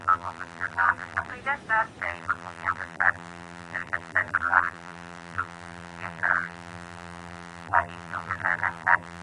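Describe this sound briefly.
A voice speaking in short phrases with brief pauses, thin and tinny with no low end, like speech heard over a telephone line.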